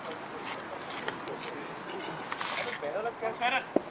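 Distant voices of cricket players calling across the field during play, with a clearer pitched call near the end. A single sharp knock comes just before the end.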